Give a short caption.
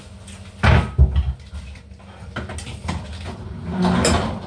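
Kitchen clatter of a cupboard and a stainless steel pot being handled on a stone countertop.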